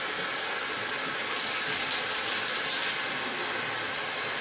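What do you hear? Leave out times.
Bathtub tap running steadily into a tub of shallow water, with a couple of louder, splashier stretches as a hand moves under the stream.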